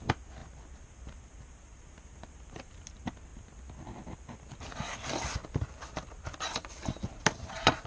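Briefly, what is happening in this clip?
A pencil scratches in strokes along a clear plastic ruler on paper, and the ruler is shifted and set down with sharp plastic taps.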